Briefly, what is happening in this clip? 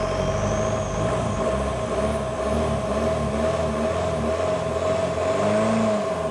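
Volkswagen 2.0 TDI (CJAA) turbodiesel engine revved with the gearbox in gear and the axles turning.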